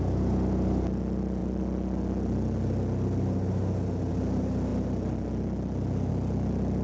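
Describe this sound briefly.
Twin-engined de Havilland Dragon Rapide biplane in flight, heard from inside the cabin: the steady drone of its six-cylinder Gipsy piston engines and propellers.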